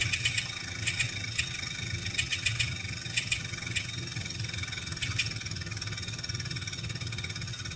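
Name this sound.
bike trainer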